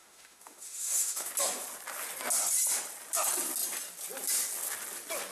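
Steel stage swords clashing in a staged fencing duel: a run of sharp metallic clinks of blade on blade, starting about a second in and coming every second or so.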